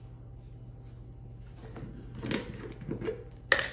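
A jar of coconut oil being handled and a metal spoon scraping out the solid oil, ending in a loud, sharp clink of the spoon near the end.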